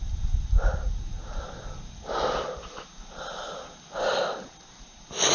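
A hiker breathing hard: about six breaths roughly a second apart, the last a short, loud puff of breath near the end.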